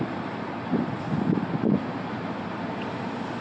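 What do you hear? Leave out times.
Steady background rumble of a freight train drawing near but not yet in view.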